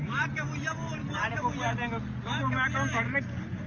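Voices of people talking and calling out, fairly high-pitched, over a steady low hum.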